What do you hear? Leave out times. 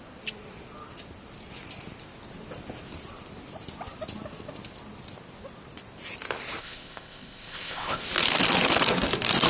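Guinea pigs scrabbling and rustling about in wood-shaving bedding.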